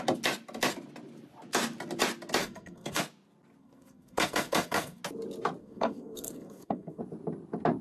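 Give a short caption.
Carpentry tool work in short bursts: a Makita cordless impact driver spinning and rattling as it drives screws into framing lumber, and shots from a SENCO cordless nailer, with many sharp clicks and knocks between them.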